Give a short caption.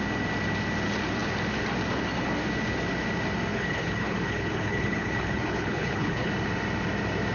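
Fire engine's diesel engine and pump running steadily at high speed while it sprays a water stream, with a constant high-pitched whine over the engine noise.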